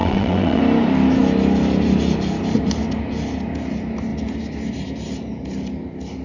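A palm rubbing over a sheet of oiled 1000-grit sandpaper, spreading the oil across it: a soft, steady rubbing that slowly fades.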